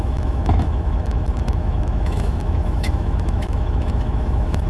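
Steady low rumble of a semi truck's diesel engine running, heard from inside the cab, with a few light clicks.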